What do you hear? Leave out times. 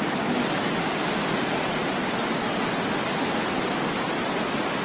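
Whitewater of the Kootenai River rushing through the rapids and falls at Kootenai Falls: a steady, loud, unbroken noise of churning water.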